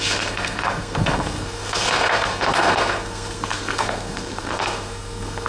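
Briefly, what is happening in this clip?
Paper pages of a large album being turned and handled: a series of rustles and swishes.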